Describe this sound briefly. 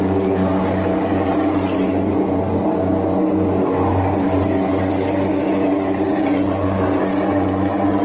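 Twin-barrel thermal fogging machine running, a steady loud engine drone with no change in pitch while it pours out insecticide fog.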